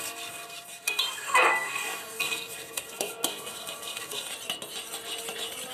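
A metal spoon stirring thick, bubbling hog plum chutney in a kadai, scraping along the pan with several sharp clinks of metal on metal.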